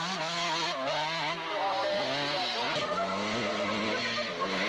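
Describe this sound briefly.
Motocross motorcycle engine revving up and down over and over as the bike climbs a dirt track, its pitch rising and falling, with a couple of quick rev blips late on.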